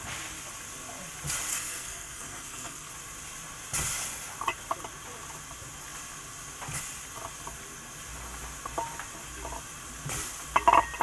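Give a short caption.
Slices of green vegetable dropped by hand into a metal pot of heating water: scattered short splashes and clinks against the pot over a steady faint hiss.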